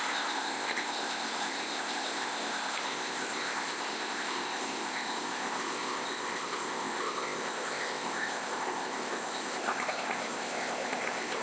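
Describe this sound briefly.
Rainforest ambience by a stream: a steady drone of insects over running water, slowly growing louder.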